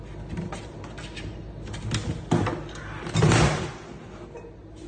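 A motion-sensor kitchen trash can opening as a dog pokes its head in. Light clicks and taps come first, then a short, loud clatter about two-thirds of the way in as the lid swings up.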